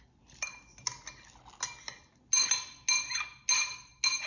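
A metal spoon stirring puffed-rice bhel puri mix in a glass bowl, clinking against the glass about ten times, each clink ringing briefly; the clinks are light at first and louder from about halfway through.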